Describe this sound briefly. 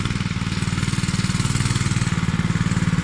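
Small 212cc single-cylinder four-stroke engine of a mini bike running at a steady speed, its rapid even firing pulses growing gradually louder.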